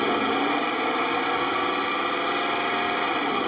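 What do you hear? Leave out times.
RC Humvee's onboard sound module playing a simulated truck engine through its speaker, its pitch rising and falling as the throttle is worked, with simulated gear shifts.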